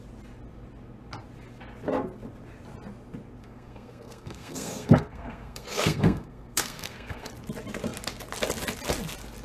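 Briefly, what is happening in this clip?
Trading-card boxes being handled on a table: cardboard and tin boxes sliding, scraping and knocking, with irregular rustles and clicks.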